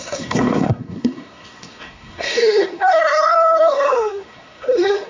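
A man wailing in exaggerated anguish: a long, high, howling cry that bends and falls in pitch, starting about halfway through, with a second cry beginning near the end. It is preceded by a short burst of noise and a knock as he moves.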